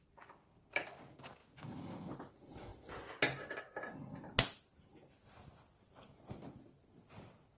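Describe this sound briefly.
Hand-work sounds of a bonsai being secured in its pot: irregular scraping and rustling, broken by several sharp snaps of tools.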